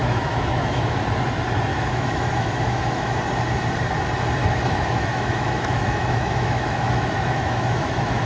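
Old air handler's blower fan and motor running steadily, with a steady low hum. The unit is running again on a newly fitted 24-volt transformer.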